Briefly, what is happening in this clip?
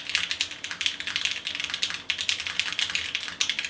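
Fast, continuous typing on a TGR Jane V2 ME custom mechanical keyboard: O-ring mounted, polycarbonate plate, lubed and filmed polished Cherry MX Brown tactile switches (an MX Black on the spacebar), and GMK doubleshot ABS keycaps. The keystroke clacks come in a dense stream with a few short pauses.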